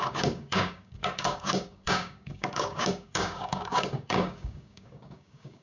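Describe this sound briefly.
Fingerboard with Brr trucks and g7.1 wheels being ridden on a tabletop: a quick run of sharp pops and clacks, with wheels rolling between them.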